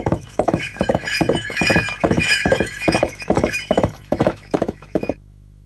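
A horse galloping, a fast run of hoofbeats with a higher-pitched sound over them, cutting off suddenly about five seconds in.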